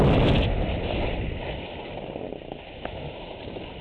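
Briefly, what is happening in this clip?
Loud, continuous rush of wind over the microphone, mixed with snow hissing and scraping under a rider descending through powder among trees.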